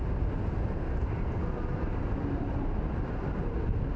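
Steady low rumble and noise of an underground subway station's transfer corridor, heaviest in the bass and without a break.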